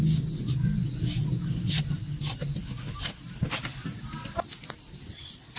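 Scattered light clicks and knocks of bamboo strips being handled at a woven bamboo wall, with one sharper knock a little after halfway. Under them a steady high insect whine, like a cicada or cricket, holds one pitch throughout.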